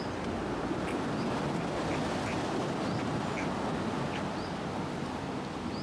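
Fast-flowing canal water rushing in a steady roar, with short high chirps repeating every second or so over it.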